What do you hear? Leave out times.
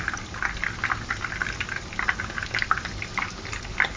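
Breaded pork chops sizzling and crackling as they shallow-fry in hot oil, with scattered sharp pops.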